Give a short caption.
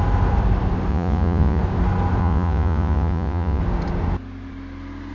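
Mk2 Toyota Celica Supra's inline-six engine running steadily as the car drives along, heard as a low drone from inside.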